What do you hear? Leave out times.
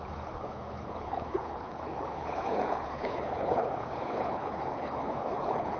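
Shoreline ambience: a steady wash of wind and small waves at the water's edge, with scattered brief louder rustles.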